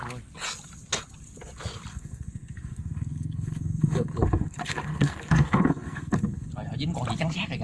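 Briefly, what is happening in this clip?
Water splashing and dripping as a gill net is hauled hand over hand into a wooden canoe, with irregular short splashes and knocks throughout.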